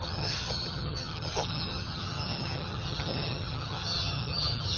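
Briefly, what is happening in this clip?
Handling sounds of plastic deli containers and metal snake tongs: a few sharp clicks.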